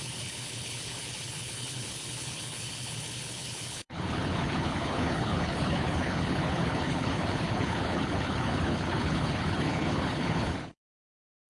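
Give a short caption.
Water hissing as it sprays steadily from a leaking hose coupling on a fire hydrant.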